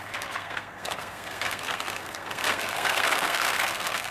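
Paper pattern pieces and plastic sheeting rustling and crinkling as they are handled and crumpled, with many small crackles, loudest about two and a half seconds in.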